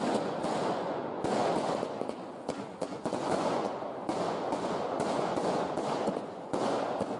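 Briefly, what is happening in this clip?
Consumer fireworks going off in quick succession during a finale: rockets and shells bursting, with a dense, almost unbroken run of sharp bangs and crackling.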